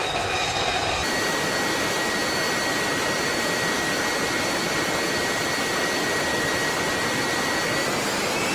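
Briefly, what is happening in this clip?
F-35B's F135 turbofan running on the deck with a high, steady turbine whine.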